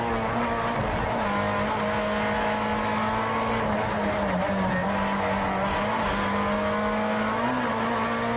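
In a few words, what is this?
race car engine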